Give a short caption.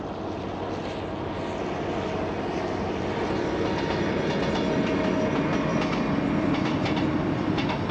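Diesel-hauled freight train passing.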